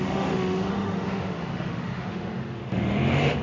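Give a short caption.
Several speedway race cars lapping a dirt oval track, their engines revving up and easing off as they run through the turns and pass by.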